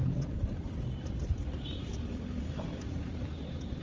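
A steady low background rumble, with faint scratching of a ballpoint pen writing on paper.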